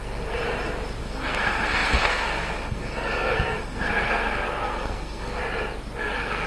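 A man breathing in and out through his nose, a faint, even run of breaths at roughly one a second.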